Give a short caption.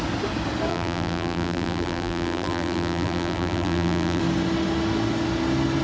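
Town-centre traffic: car engines and road noise around a square.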